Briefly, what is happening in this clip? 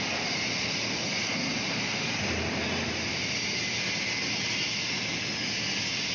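Steady, loud machinery noise in a fabrication workshop: an even hiss over a low rumble, with no clear tone or rhythm.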